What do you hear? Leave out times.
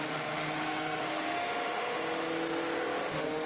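A car engine held at high revs while its tires spin in a smoky burnout, the revs surging up and down over and over.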